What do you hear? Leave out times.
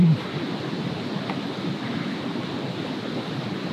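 Steady rushing outdoor background noise with a few faint ticks.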